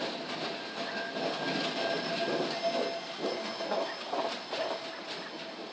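Loaded freight cars of a metre-gauge train rolling past, wheels clacking over the rail joints with a steady high wheel squeal. The higher squeal stops about two and a half seconds in, and the sound fades as the last car goes by.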